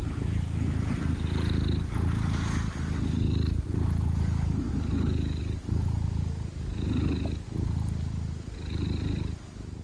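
Senior domestic cat purring right against the microphone, a low purr that swells and dips with each breath about every two seconds; it fades out near the end.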